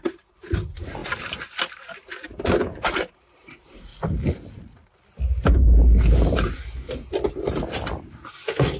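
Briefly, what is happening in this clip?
Irregular knocks, clatter and thuds of things being handled.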